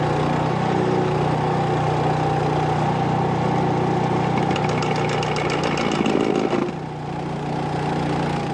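Honda 6.5 hp single-cylinder engine of an E-Z Trench 9100 Groundsaw mini trencher running steadily under load while its carbide-tipped blade cuts a trench. About four and a half seconds in, a rapid rattle joins it as the blade chews through a buried 2x4, throwing wood chips, and the sound drops about six and a half seconds in.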